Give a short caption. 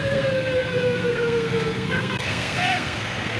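Busy road traffic noise.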